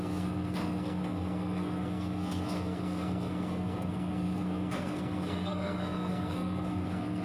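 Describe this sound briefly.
A metal ladle scraping and tapping against a large kadhai while fried onions and masala are stirred in oil, giving scattered short clicks over a steady low machine hum.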